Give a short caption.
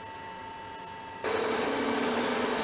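Metal lathe running steadily with a strong, even hum.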